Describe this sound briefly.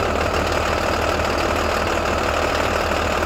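The MaxxForce DT inline-six diesel of a 2012 IC CE school bus, just after a cold start.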